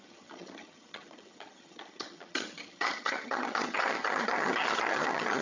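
Students clapping: a few scattered claps at first, building about two and a half seconds in into steady applause.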